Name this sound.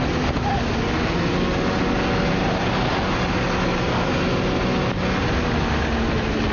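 snowmobile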